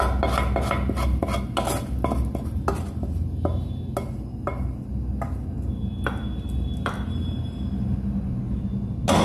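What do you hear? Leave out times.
Wooden spatula scraping and tapping thick cooked tomato chutney out of a metal pan into a glass bowl.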